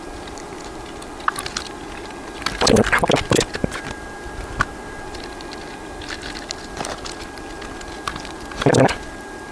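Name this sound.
bench handling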